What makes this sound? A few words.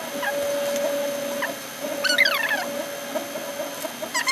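chirping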